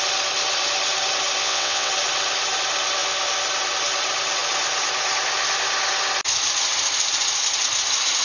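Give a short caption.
An engine running steadily at idle.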